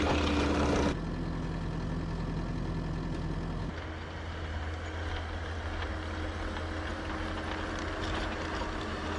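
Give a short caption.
Kubota SVL75-2 tracked skid steer's diesel engine running steadily as it pushes snow with a sectional pusher.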